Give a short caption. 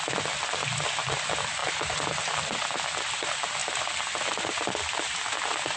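Steady rain falling, with many individual drops landing close by as sharp ticks.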